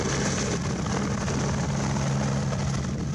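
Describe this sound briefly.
RCMP helicopter taking off and climbing away: loud, steady rotor and turbine noise.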